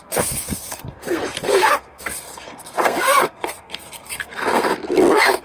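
Zipper on a fabric charging-cable bag being pulled closed in three separate strokes, with light handling of the bag between them.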